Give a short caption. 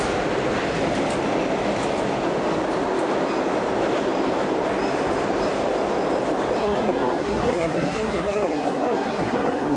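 New York City subway train running through a tunnel: a steady, loud rumble of wheels on rail, with a faint high squeal of wheels and scattered clicks over the rail joints.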